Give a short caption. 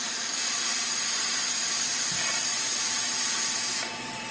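Handheld plasma cutter cutting sheet steel.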